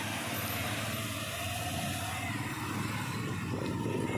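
Motorcycle engine running steadily under way, a low even hum with road noise, getting a little louder toward the end.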